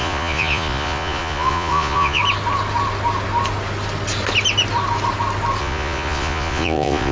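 Duckling peeping: short high chirps every second or two, with a faint rapid trill and a steady low hum underneath. A louder, voice-like sound comes in briefly near the end.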